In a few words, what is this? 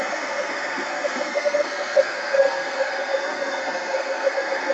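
background noise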